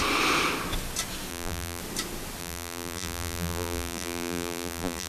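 A clock ticking faintly, about once a second, with a brief rustle near the start.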